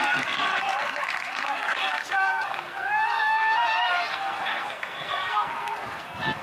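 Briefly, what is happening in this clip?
Many overlapping voices of players and fans at a baseball game: indistinct chatter and shouts.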